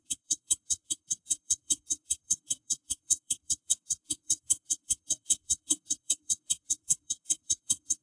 Ticking Stopwatch
A ticking analog stopwatch. No frills. Can be looped.
Analog-Stopwatch, Beat, Frenetic, Pulse, Stopwatch, Ticking, Timer